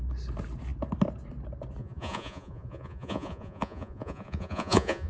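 Cardboard box being handled and its flap pried open by hand: scattered scrapes, rubbing and small taps, with the sharpest click about five seconds in.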